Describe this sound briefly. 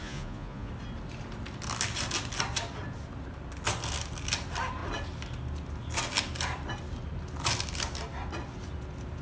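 Kitchen knife chopping pandan leaves on a plastic cutting board, in short runs of quick crisp strokes with pauses between them.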